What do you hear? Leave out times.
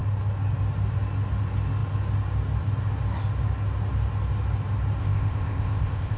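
Diced carrot and onion sizzling in hot oil in a nonstick wok over a gas flame, a steady hiss that slowly grows louder, over a continuous low hum.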